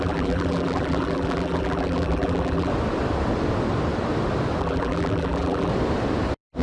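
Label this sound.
stream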